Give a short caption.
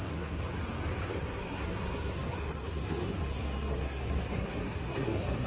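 Steady low rumble of outdoor street background noise, traffic and engines, with no distinct events.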